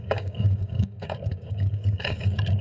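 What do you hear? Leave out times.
Wind and road noise on a handlebar-mounted GoPro's microphone as a fixed-gear bicycle rides along a street.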